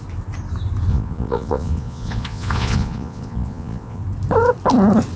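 Hens clucking while they forage: a couple of faint short clucks, then two louder clucks close together about four and a half seconds in.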